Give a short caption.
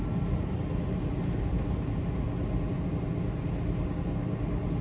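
Car driving at speed: steady engine and road rumble.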